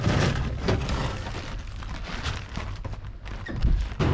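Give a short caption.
Handling noises: scattered clicks.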